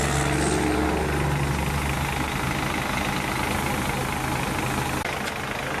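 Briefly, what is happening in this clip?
Short bursts of compressed air hissing.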